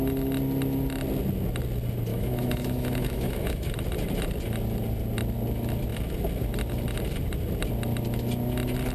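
Subaru rally car heard from inside the cabin at speed on a snowy gravel road: the engine runs at fairly steady revs, its note breaking and shifting about one and a half seconds in and again midway, over loud road and tyre noise with scattered clicks and knocks.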